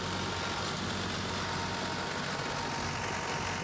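John Deere 5310 tractor's three-cylinder diesel engine running steadily at low revs, an even chugging with no change in speed.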